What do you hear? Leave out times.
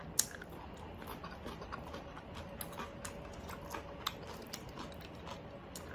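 Close-miked biting and crunchy chewing of raw cucumber and green onion.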